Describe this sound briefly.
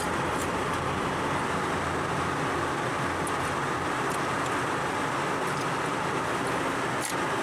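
Steady road and engine noise heard inside a moving car's cabin.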